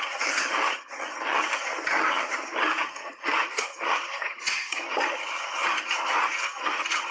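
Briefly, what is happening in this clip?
Close-up crunching of shaved ice dusted with matcha powder and milk cream being chewed in big bites: a dense, continuous crackle of sharp crunches.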